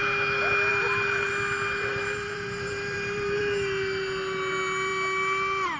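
Radio-controlled electric speedboat running at full throttle: a steady, high motor whine that drops in pitch and fades near the end.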